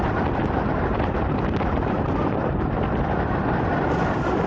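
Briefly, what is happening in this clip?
Steady, loud wind noise buffeting the microphone from the airflow of a paraglider in flight.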